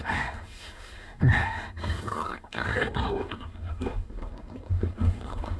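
A man making growling, dog-like noises with his voice, in short bursts. A loud thud comes about a second in.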